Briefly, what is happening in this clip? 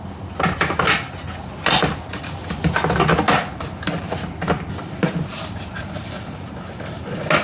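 Plastic housing parts of a cordless leaf blower being handled and fitted together by hand: irregular clicks, knocks and clacks of hard plastic.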